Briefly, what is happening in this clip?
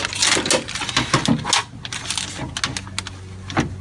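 Clicks, clinks and knocks of a car door lock actuator and latch assembly being handled and worked into a door's sheet-metal shell, plastic and metal parts rattling against the panel, over a steady low hum.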